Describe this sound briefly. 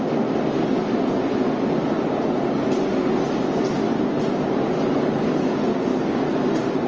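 Evopac Nobel Core Brake stretch-wrap pallet wrapper running, with its turntable drive and the film pulling off the core-braked roll.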